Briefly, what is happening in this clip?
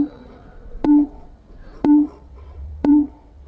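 Workout interval timer counting down.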